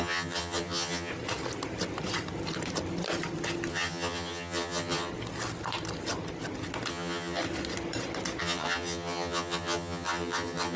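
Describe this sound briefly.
Thick gold metallic slime being squeezed, kneaded and poked by hand, giving irregular sticky clicks and small pops.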